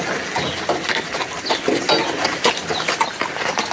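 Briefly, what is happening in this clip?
Two-horse carriage moving at a walk on a dirt track: the horses' hoofbeats with irregular clicks and knocks from the harness and carriage.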